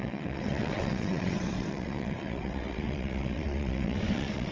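Vehicle engine and road noise on the move, a steady low hum under a noisy rush, with wind on the microphone.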